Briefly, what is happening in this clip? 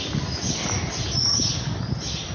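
Common swifts flying over the rooftops, giving high, shrill screams over and over, with a faint street murmur underneath.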